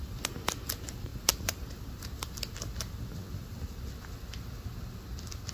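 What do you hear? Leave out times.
Chinchilla nibbling a hard dry treat held in its front paws.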